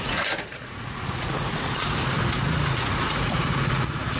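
A steady low motor hum sets in about a second in and runs on, with a few sharp clicks and knocks over it.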